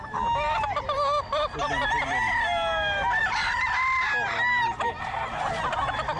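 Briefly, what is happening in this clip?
Many gamecocks crowing over one another in a continuous chorus of overlapping crows and clucks.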